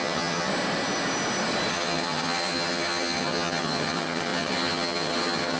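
Jet dragster's turbine engine running at the starting line: a loud, steady rush with a thin high whine over it.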